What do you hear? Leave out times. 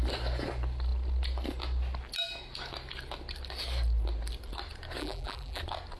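Close-miked eating: crunchy chewing and biting of chili-seasoned shredded papaya, with porridge slurped from the rim of a bowl.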